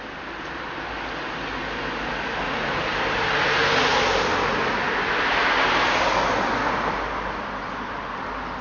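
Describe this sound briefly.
Road traffic: motor vehicles driving past close by, one after another.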